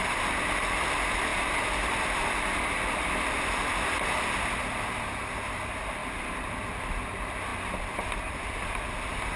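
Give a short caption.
Trail bike running as it is ridden over a dirt forest track, heard as a steady noisy rush with wind on the microphone. A few sharp knocks come from the bike going over bumps.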